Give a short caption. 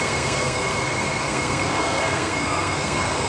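Large-format UV roll printer running while it prints: a steady mechanical hum and whir from the print-head carriage and fans, with a thin steady high whine over it.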